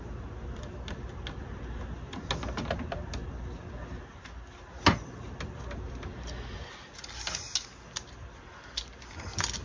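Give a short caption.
Scattered light clicks and taps of a hand screwdriver and small plastic parts as screws are worked out of a DVD player's plastic chassis to free a small motor.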